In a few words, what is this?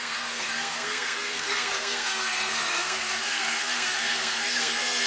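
grinder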